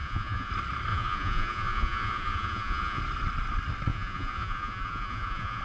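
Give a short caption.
BMW R 1200 GS motorcycle ridden down a rough gravel track: a low rumble with irregular knocks from the bumpy ground, over a steady high hiss.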